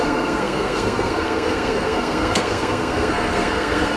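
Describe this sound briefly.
A steady mechanical hum runs throughout, with a few short sharp clicks and taps over it.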